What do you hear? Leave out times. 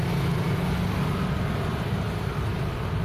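Street traffic: motor scooters and cars passing with their engines running, over a steady hum of road noise.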